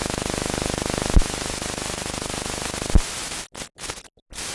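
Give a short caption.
Steady hiss and static of a silent film's blank soundtrack, broken by three sharp clicks.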